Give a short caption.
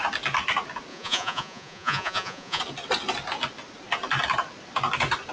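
Computer keyboard typing in short bursts of rapid keystrokes with brief pauses between them.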